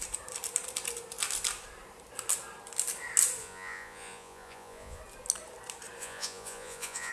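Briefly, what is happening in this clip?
Sandpaper rubbed by hand on a small metal part of a gas stove spark lighter, scouring off carbon deposits. It makes faint, irregular scratches and clicks.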